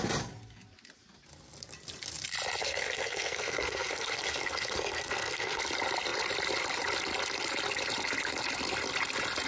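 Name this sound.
water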